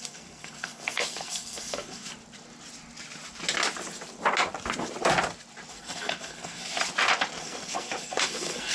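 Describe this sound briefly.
Large paper plan sheets being leafed through and unfolded, with irregular rustles and crinkles.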